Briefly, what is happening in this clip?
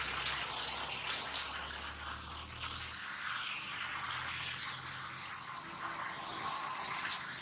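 Steady high-pitched buzzing of insects in the background, with dry leaves rustling and a few soft clicks as animals move about.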